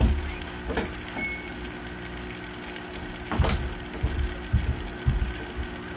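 Steady low hum with a few soft knocks and thumps scattered through it, the strongest about three and a half seconds in.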